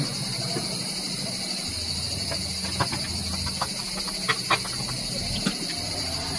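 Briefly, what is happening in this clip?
Steady high-pitched chirring of insects, like a cricket chorus, with scattered small clicks as wires and a small circuit board are handled.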